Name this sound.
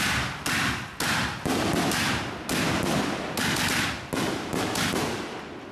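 firework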